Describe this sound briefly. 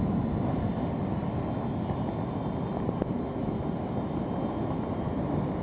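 Flash-flood torrent of muddy water rushing through a narrow stream channel, a loud, steady rushing noise.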